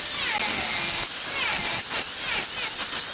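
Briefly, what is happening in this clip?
Large wood lathe spinning a redwood blank while a turning tool cuts into it, a steady rough cutting noise with a fast, even chatter.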